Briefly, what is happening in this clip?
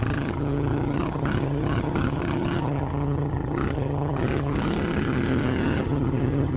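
Yamaha Raptor 700R ATV's single-cylinder four-stroke engine running while ridden, its pitch rising and falling with the throttle.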